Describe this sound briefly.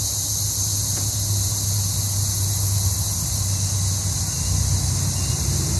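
Steady high-pitched chorus of insects over a low steady rumble.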